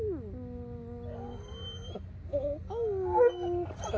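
A Dogo Argentino whining and howling in long, wavering, drawn-out tones that rise, hold and fall, with one louder, sharp cry a little past three seconds in.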